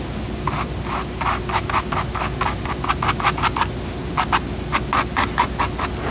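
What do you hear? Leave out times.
A paintbrush scratching acrylic paint onto a canvas in faint runs of short, quick strokes, with brief pauses between the runs.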